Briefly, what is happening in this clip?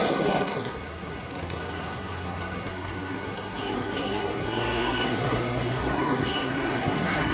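City street traffic with buses and trucks running.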